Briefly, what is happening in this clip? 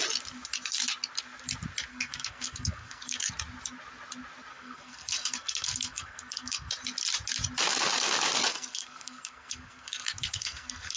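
Crinkling and rustling of a plastic candy packet being handled.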